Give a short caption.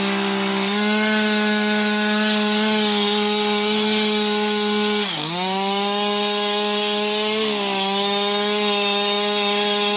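Two-stroke chainsaw running at high revs as it cuts into a block of wood. Its pitch sags again and again as the chain bites into the wood and climbs back as the chain frees.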